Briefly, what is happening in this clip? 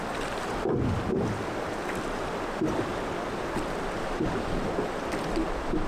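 Rushing river water through rapids, with wind gusting on the microphone.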